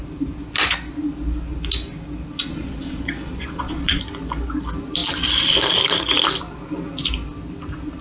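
Scattered sharp clicks and taps, about eight of them, with a short burst of rushing noise a little past the middle.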